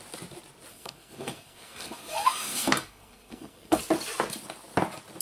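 Cardboard packaging being handled: a white inner box slid out of the outer retail carton, with scraping and rustling and several light knocks.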